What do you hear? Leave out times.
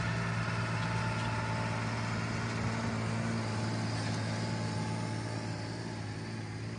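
John Deere 8300 tractor's six-cylinder diesel running steadily under load while pulling a tandem disc harrow, a constant drone with a faint high whine.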